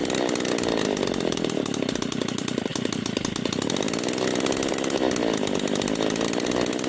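Backpack brush cutter's small two-stroke engine running steadily just after starting, its pitch wavering a little. It is on a test run after its broken inner cable was replaced.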